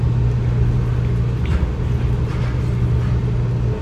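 A steady low hum, with a few faint clicks now and then.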